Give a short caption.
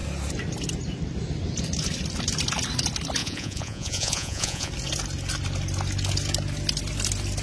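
Wet splashing and sloshing of live eels wriggling in shallow water as they are tipped from a hollowed pumpkin into a basin, full of small crackling clicks.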